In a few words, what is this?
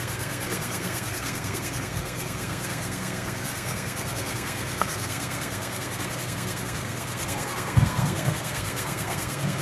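crayon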